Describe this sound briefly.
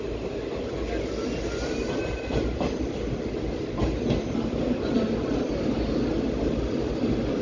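ICF-rake passenger train running on the rails.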